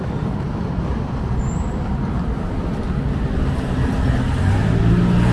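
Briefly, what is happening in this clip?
Road traffic rumble on a city street.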